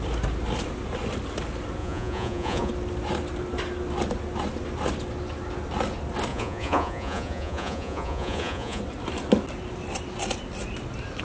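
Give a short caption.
Crested porcupine chewing and gnawing its food at close range: a long run of irregular crunching clicks, thicker in some stretches than others.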